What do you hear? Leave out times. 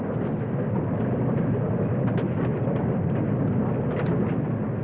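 A loud, steady, low noise with a few faint clicks through it.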